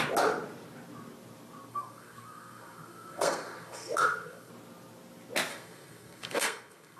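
Golf clubs striking balls on a driving range: five sharp cracks, one about half a second in, two close together around three and a half seconds in, and two more near the end. The loudest is the last, the golfer's own full swing at impact.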